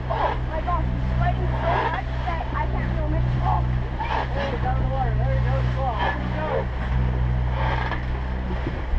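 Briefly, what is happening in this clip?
Sailing catamaran motoring under way: a steady engine hum with water rushing past the hulls.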